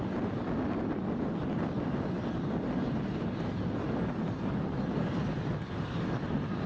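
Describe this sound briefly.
Aerospatiale AS 332 Super Puma helicopter running on the ground, its twin turboshaft engines and main rotor making a loud, steady noise.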